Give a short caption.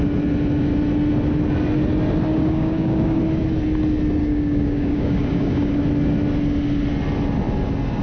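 BMW S1000RR's inline-four engine running at steady high revs at highway speed, under heavy wind rush on the microphone.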